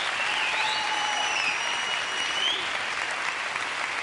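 Large hall audience applauding steadily, with a thin high tone held over the clapping for about two seconds near the middle.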